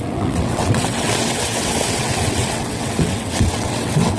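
Plastic bag and wrapping rustling and crinkling as a takeaway food container is unwrapped and handled, with a few soft knocks.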